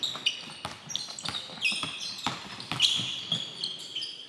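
Basketball dribbled on a hardwood gym floor amid sneakers squeaking as players cut: a run of sharp thuds mixed with short high squeals.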